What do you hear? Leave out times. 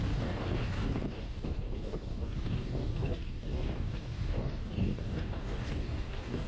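Mountain bike descending a rough dirt downhill trail, with tyre rumble and knocks over the bumps under strong wind rush on the microphone.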